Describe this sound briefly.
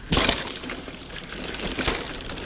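Mountain bike riding down a dirt trail: tyre noise and the bike rattling over bumps, over a steady low rumble.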